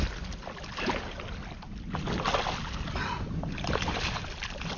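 A hooked tope thrashing at the surface beside a kayak, splashing the water in repeated surges, with wind rumbling on the microphone.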